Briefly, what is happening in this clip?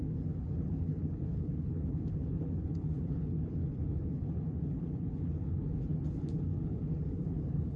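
Steady low roar of airflow and engines inside the cabin of an Airbus A321-200 airliner on descent.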